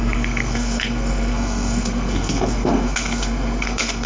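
Plastic modules of a toy robot being handled and fitted back together: a few light clicks, then a short cluster of small knocks and scrapes a little past halfway, over a steady low hum.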